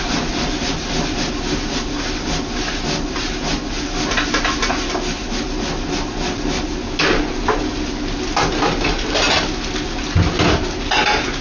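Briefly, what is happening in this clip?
Fried rice being stir-fried in a frying pan on a gas stove: a steady sizzle under scattered scrapes and clinks of a utensil against the pan.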